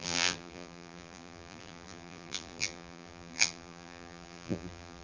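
A short swish of a cloth wiped over a drywall surface, then a few small sharp clicks, the sharpest about three seconds in, and a soft low knock near the end, as hands handle speaker wire and small tools.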